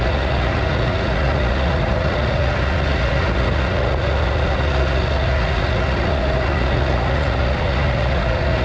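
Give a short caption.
Adventure motorbike engine running steadily while riding, with no noticeable change in revs.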